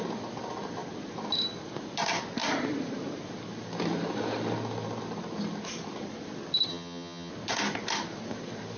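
Canon 70D DSLR autofocusing with a Sigma 105 mm macro lens, twice: a short high focus-confirmation beep, then the shutter firing with a quick double click.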